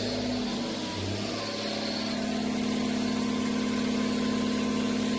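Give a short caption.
Doosan DL08 six-cylinder turbodiesel running on its first test run after being rebored.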